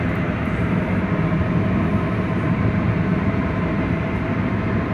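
Steady, unchanging mechanical drone with a rushing noise, like a running machine or fan.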